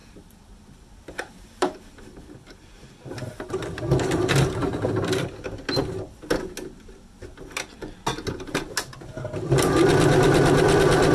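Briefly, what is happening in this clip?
Janome electric sewing machine top-stitching a folded fabric edge. A few light handling clicks come first.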